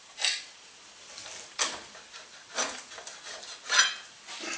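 Five light metallic clinks and taps, spread over a few seconds, as steel parts are handled at a shaft collar on a steel plate.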